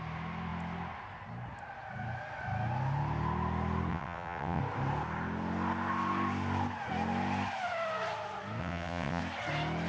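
Drift car sliding sideways on asphalt. The engine revs up and falls back several times as the throttle is worked, and the tyres squeal with a wavering pitch through the slide.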